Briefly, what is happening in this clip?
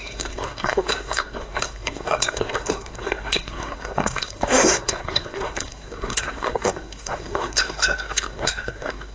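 Close-miked chewing and eating mouth sounds from someone eating a saucy stir-fry with chopsticks, with chopsticks clicking against a ceramic bowl. About five louder mouth sounds stand out over the steady chewing.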